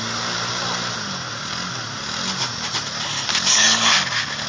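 ATV engine revving up and down again and again while the machine is bogged down in deep mud, with a short louder rush of noise about four seconds in.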